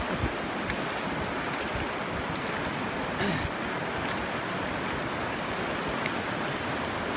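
Fast mountain river rushing over rapids and stones: a steady, even roar of water.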